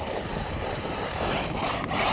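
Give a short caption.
Wind buffeting the microphone over the running of an electric radio-controlled truck on a gravel pile.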